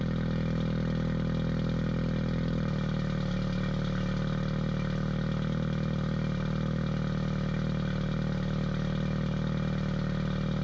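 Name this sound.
car engine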